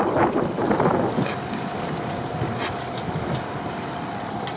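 Wind buffeting the microphone over the sea around a small open boat, loud at first and easing about one and a half seconds in. After that a faint steady hum and a few light clicks come through.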